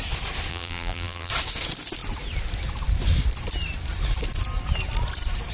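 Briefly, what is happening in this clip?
Soft rustling and small clicks of a cast net being handled on sand while the catch is picked out of its mesh, with short bird calls, like chickens clucking, in the background.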